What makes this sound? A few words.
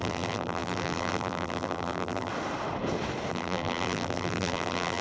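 wind noise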